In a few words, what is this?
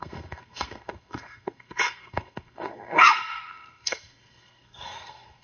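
dog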